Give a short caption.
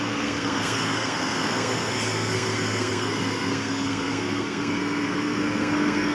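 Heavy diesel engines of buses and loaded trucks labouring up a grade and passing close, the engine note slowly falling and rising. A few short, sharp air hisses cut through.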